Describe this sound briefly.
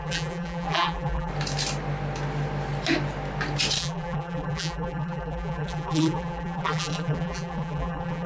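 Metal spatulas tapping, chopping and scraping on the steel cold plate of a fried ice cream roll machine, with irregular sharp clinks and two spells of rapid chopping, over a steady low hum.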